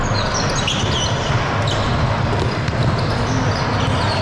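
Basketball game in a gym: a ball bouncing on the court, short high squeaks of sneakers on the floor and a few sharp knocks over a steady crowd murmur and low hum.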